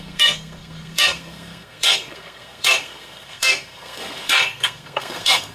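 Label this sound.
hammering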